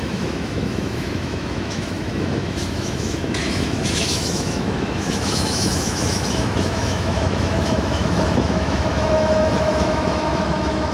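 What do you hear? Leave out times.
A BNSF double-stack intermodal freight train rolls past with a steady rumble and clatter, and its wheels squeal in short high bursts several times.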